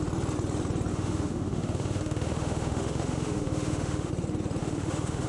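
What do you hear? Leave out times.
Go-kart's small engine running steadily as the kart drives over snowy ground.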